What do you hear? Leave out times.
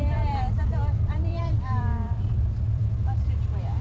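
Steady low rumble of a moving vehicle, with many short rising-and-falling chirping calls over it throughout.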